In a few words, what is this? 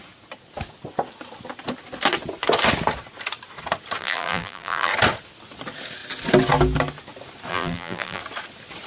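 wood chopping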